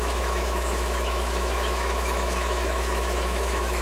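Steady low hum with an even hiss over it, unchanging throughout; background noise with no speech.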